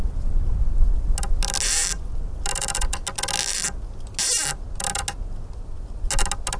Tree rubs against a wooden fence in the wind at the Research Station.
East of England, England, United Kingdom, 2 April 2022, ~14:00